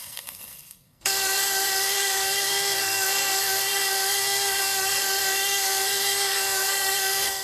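A small, fast motor whining at one steady high pitch. It starts abruptly about half a second in and fades near the end.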